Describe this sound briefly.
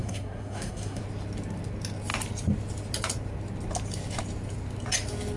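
Hard plastic model kit parts being handled, fitted and adjusted on the figure: scattered light clicks and taps of plastic pieces, over a steady low hum.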